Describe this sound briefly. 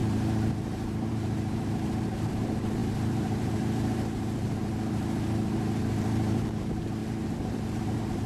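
Motorboat engine running steadily at speed while towing a kneeboarder, a constant drone over the rush of water churned up in its wake.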